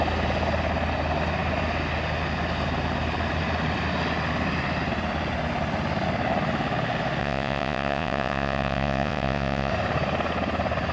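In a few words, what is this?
helicopter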